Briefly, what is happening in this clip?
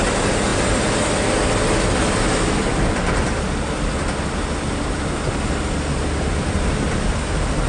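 Heard from inside the cabin of a moving KSRTC bus: the diesel engine runs with steady road and rattle noise.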